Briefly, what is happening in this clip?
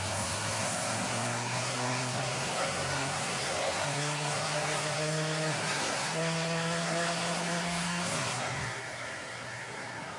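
Mercedes-AMG C63's twin-turbo V8 revved on a chassis dyno: quick throttle blips with sharp exhaust cracks.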